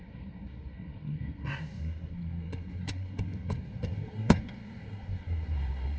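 A string of about eight sharp fingertip taps on a car head unit's touchscreen, coming quickly in the second half, one tap louder than the rest, over a steady low hum. The screen is not responding to touch.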